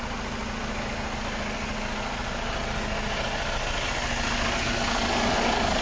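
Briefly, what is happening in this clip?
Diesel engine of a Mercedes-Benz Arocs 4142 tipper truck idling steadily, a 12.8-litre straight-six.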